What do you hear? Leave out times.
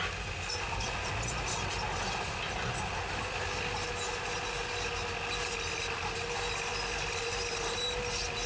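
Crawler bulldozer's diesel engine running steadily at work.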